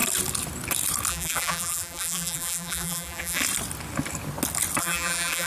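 A person chewing food close to the microphone: a run of irregular small clicks and crunches from the mouth.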